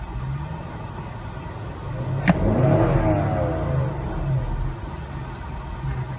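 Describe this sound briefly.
2015 BMW X5's engine revved while parked, heard from inside the cabin: idling.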